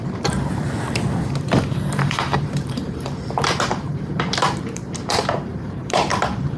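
Thin plastic water bottle crinkling as it is drunk from, a series of sharp crackles and clicks that come louder and closer together near the end.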